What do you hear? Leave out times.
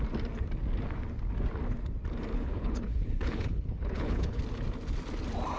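Orbea Rise electric mountain bike riding fast down a gravel trail: steady wind rush over the camera microphone with tyres rolling on loose stones and repeated rattles and knocks from the bike over bumps.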